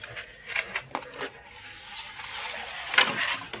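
Large printed paper dust jackets being handled and unrolled, rustling and crackling, with a few sharp crinkles early on and a louder crackle about three seconds in.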